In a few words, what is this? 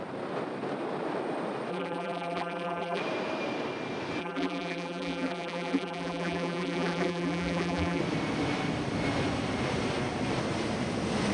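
jet airliner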